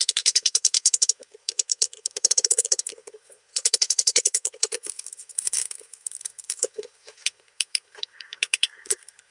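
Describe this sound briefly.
Silicone pop-it fidget toys being pressed, the bubbles popping in quick runs of soft clicks with short pauses between runs.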